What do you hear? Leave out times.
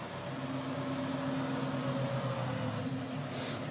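Engine of a large vehicle idling steadily.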